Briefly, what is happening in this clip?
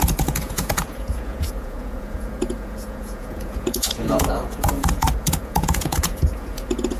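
Typing on a computer keyboard.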